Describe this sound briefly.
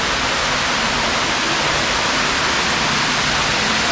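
Steady, even rushing of running water in a penguin pool.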